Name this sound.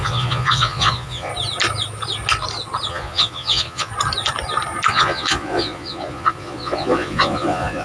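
chewing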